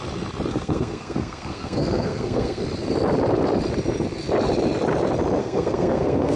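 Strong storm wind gusting and buffeting the microphone, a loud roaring noise that surges and eases several times, then cuts off suddenly near the end.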